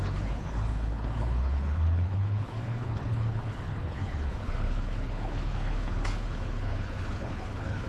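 Busy city street ambience: a low traffic rumble that swells for a couple of seconds early on, with chatter of passers-by and a few sharp clicks.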